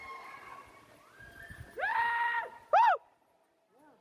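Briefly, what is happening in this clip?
Four loud, high-pitched vocal calls.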